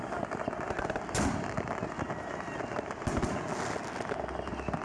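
Fireworks and firecrackers going off all around in dense crackling, with a loud bang about one and a half seconds in and a cluster of bangs a little after three seconds.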